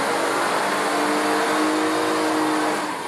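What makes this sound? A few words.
car engine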